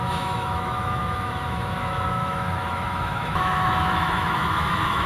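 Model train running on the layout: a steady whirring hum with a few held high tones, stepping up louder about three seconds in.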